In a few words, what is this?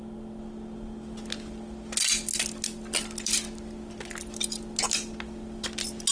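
glass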